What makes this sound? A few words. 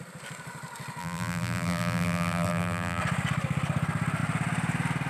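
vehicle engine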